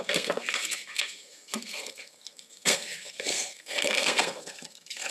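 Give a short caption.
Hands rummaging through a cluttered shelf: plastic bags and packaging crinkling and rustling, with light clicks and knocks of small objects being shifted, in irregular bursts.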